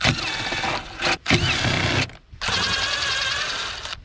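DeWalt 20V cordless driver running a socket on the air intake tube's hose clamp to loosen it, in four short runs of motor whine that rises and falls in pitch with brief pauses between.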